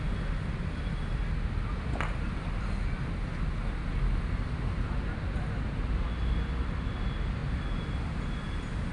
Old man playing croquet, Sony PCM D50 + Soundman OKM II